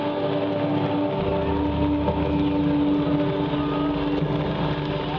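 Loud live band sound ringing out as a sustained drone of held notes, heard through the camera mic in the crowd. A deep bass note comes in just under one and a half seconds in.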